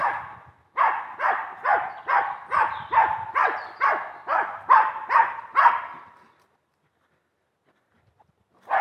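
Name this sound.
dog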